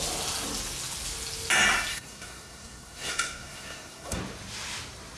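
Chicken drumsticks deep-frying, the hot oil sizzling, then a sharp ringing metal clink about one and a half seconds in, after which the sizzle drops away. A few lighter clinks and knocks follow.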